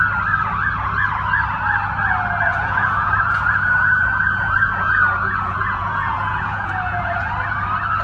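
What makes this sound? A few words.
siren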